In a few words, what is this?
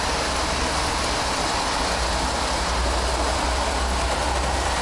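model train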